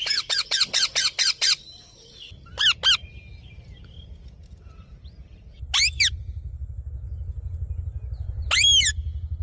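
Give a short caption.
Indian ringneck parakeet calling: quick runs of sharp, high repeated notes in several bursts.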